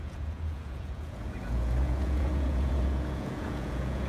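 Outdoor city street noise dominated by a low rumble, which grows louder about one and a half seconds in.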